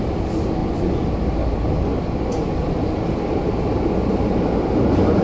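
Tokyu 8500 series electric train running through a subway tunnel, heard from inside the car: a steady, dense rumble of wheels, running gear and motors, growing louder near the end.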